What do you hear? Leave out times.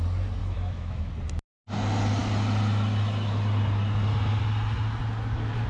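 A vehicle engine running steadily with a low hum as cars drive slowly past.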